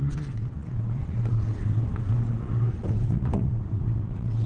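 Steady low rumble with jacket fabric rubbing against a chest-mounted camera, and a few brief knocks and scrapes from movement.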